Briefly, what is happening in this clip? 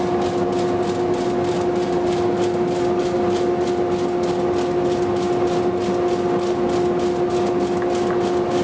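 A woodshop dust collector running with a steady, even hum.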